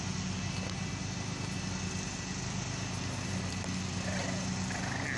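Steady low mechanical hum, like an engine or motor running, with a few faint clicks.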